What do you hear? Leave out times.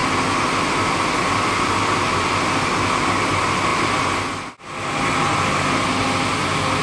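Trane CVHF centrifugal chiller compressor surging.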